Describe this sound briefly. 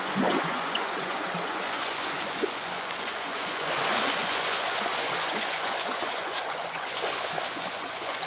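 Shallow river running over stones, a steady rush that changes abruptly a few times.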